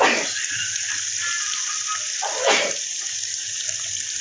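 Chicken pieces frying in hot oil in a steel pan, a steady sizzle, with two brief louder swishes about half a second and two and a half seconds in.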